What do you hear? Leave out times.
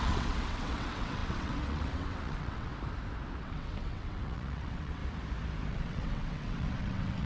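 Street traffic.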